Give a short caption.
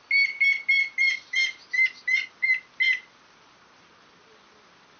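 Grey-headed woodpecker singing: two series of clear, evenly spaced whistled notes.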